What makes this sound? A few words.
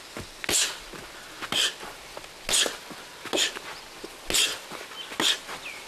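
punching bag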